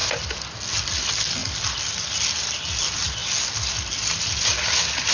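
A gloved hand tossing and pressing chopped herbs and small whole fish on a banana leaf, making soft wet rustling and squishing.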